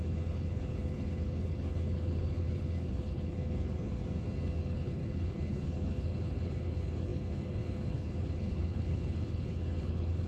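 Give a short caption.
Steady cabin noise inside an Embraer 190 airliner: the drone of its GE CF34 turbofan engines and the rush of airflow, a deep even hum with a faint steady tone above it.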